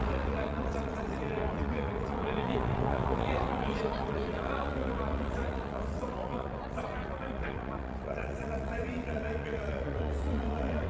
Champs Elysées, Paris - Le Tour/Tour de France 2010, Tour de France, Final Lap, Champs Elysées, Pari
Crowd, commentary, support vehicles, cyclists, on the final lap of the Tour de France 2010, Champs Elysées, Paris.